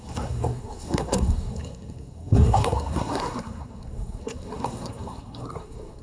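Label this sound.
boat paddle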